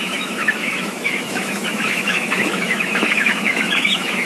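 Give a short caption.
A large flock of 13-day-old broiler chicks peeping continuously, many overlapping chirps at once.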